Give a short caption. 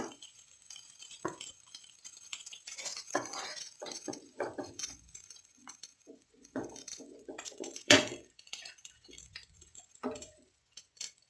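Wooden spatula scraping and knocking in a nonstick frying pan as fried fish pieces are lifted out, with clinks against a plate.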